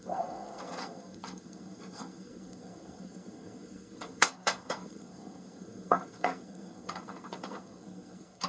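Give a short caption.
Steady hiss of a portable gas stove's burner heating a steel shovel blade of vitriol powder, with a metal spoon clinking and scraping on the shovel several times.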